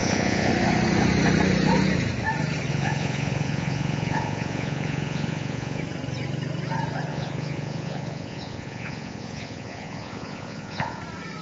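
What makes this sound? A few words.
birds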